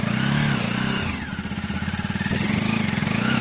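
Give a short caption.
Motorcycle engine running at low speed on a slippery dirt track, its pitch wavering up and down as the throttle is worked.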